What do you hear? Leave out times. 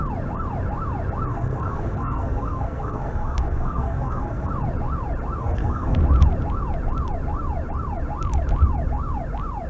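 Fire service response vehicle's siren, heard from inside the vehicle over engine and road noise.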